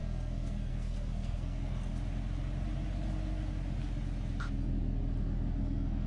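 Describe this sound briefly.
Steady low drone of a vehicle engine at low, even revs.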